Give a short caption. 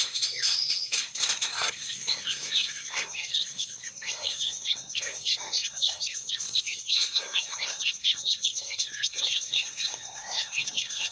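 A flock of young game birds peeping with many quick, short, falling chirps.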